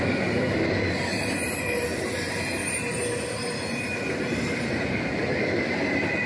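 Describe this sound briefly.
Double-stack intermodal freight cars rolling steadily past a grade crossing. The wheels squeal on and off over a continuous rumble and clack of wheels on rail.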